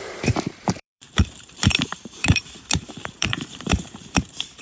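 A small pick striking hard soil and stones at the edge of a hole in the ground: a string of sharp knocks, roughly two or three a second.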